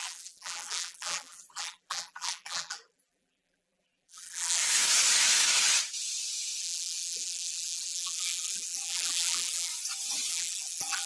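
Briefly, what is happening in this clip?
Hot oil in a wok spluttering in quick bursts as turmeric goes in. After a short break, boiled snails tipped in from a colander set off a loud sizzle that settles into steady frying, with a few light clinks of the spatula stirring.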